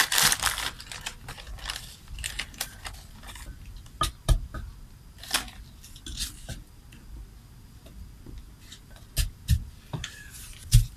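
A thin plastic packet crinkling as it is handled and emptied into a mortar, then scattered light clicks and taps of a wooden pestle and fingers in the mortar. Near the end comes a quick run of low, evenly spaced thumps.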